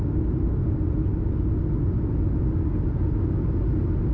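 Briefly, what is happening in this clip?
Steady cabin noise of an Airbus A220 during its descent, heard inside the cabin beside the wing: the low, even rumble of the Pratt & Whitney PW1500G geared turbofan and the air rushing past the fuselage, with a faint steady hum above it.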